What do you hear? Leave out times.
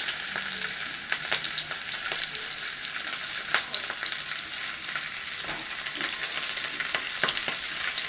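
Mackerel frying in hot oil: a steady sizzle with scattered sharp pops and crackles.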